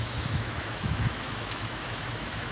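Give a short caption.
Steady rain falling on a wet paved road and open ground: an even hiss, with a steady low hum underneath.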